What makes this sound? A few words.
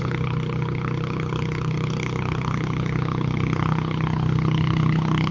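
engine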